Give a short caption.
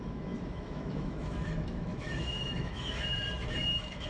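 Yellow Budapest trams running on curved street track with a low rumble.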